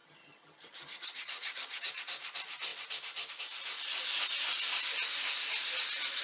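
Sandpaper rubbed by hand over the edges of a wooden joint. It starts about half a second in with rapid, short back-and-forth strokes, then blends into a steady, continuous scratchy rasp about three and a half seconds in.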